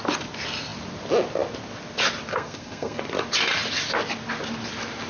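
Pages of a paper booklet being turned by hand: several short rustles and flicks of paper.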